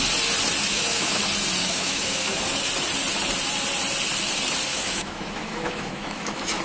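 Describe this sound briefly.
Chicken pieces sizzling in hot oil and onion-spice masala in a kadai while being stirred with a spatula: a loud, steady frying hiss.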